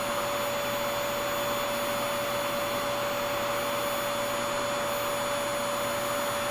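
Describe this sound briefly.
Stick vacuum cleaner running steadily with a high motor whine over a rushing hiss, sucking up clumps of cut hair from a hard floor.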